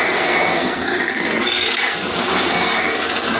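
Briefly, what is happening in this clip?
Samsung HW-Q70R soundbar playing a nature documentary's underwater soundtrack: a steady rushing, bubbling water wash, with short high chirps sliding in pitch several times.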